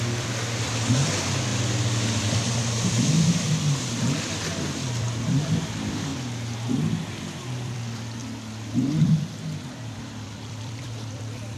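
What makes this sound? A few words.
outboard motor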